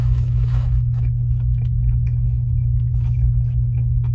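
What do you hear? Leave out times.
A man biting into a bacon cheeseburger with fried onions and chewing it, with faint crunching and small mouth clicks, over a steady low hum inside a car cabin.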